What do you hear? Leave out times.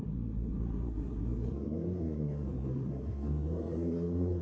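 Motorcycle engine running at low road speed under a low rumble, its note rising and falling as the throttle is opened and closed.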